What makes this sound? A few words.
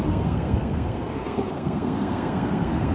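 ocean waves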